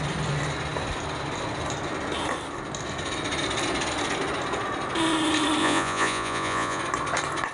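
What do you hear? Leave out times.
Accucraft Ruby G-scale live steam locomotive working slowly while switching cars.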